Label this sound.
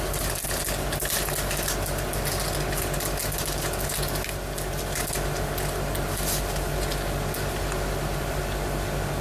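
hum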